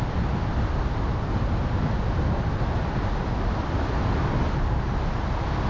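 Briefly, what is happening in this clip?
Car driving on a road: a steady low rumble of tyres and engine.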